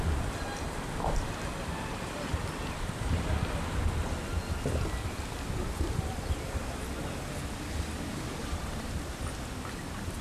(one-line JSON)
{"title": "Paseo de Isaac Peral, Águilas, Murcia, España - Aguilas Port", "date": "2021-02-27 13:19:00", "description": "A soundscape about the pandemic public expresion of people, we still wearing masks. The sound of the little blops of the water arround the parked boats, is a beautifull sound for being interpreted with flutes.", "latitude": "37.40", "longitude": "-1.58", "altitude": "6", "timezone": "Europe/Madrid"}